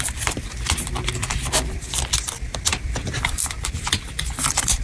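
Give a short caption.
Clear plastic card sleeves and binder pocket pages crinkling and rustling as photocards are slid in and out of the pockets, with small clicks and taps throughout.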